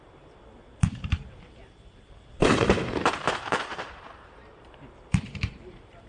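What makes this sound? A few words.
fireworks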